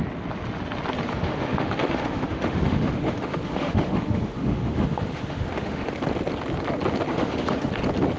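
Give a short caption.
Steady low rumble with no clear pitch or distinct events.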